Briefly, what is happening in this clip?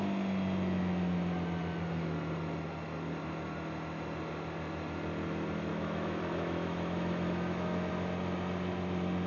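Suzuki GSX-S150 single-cylinder engine heard from the saddle while riding.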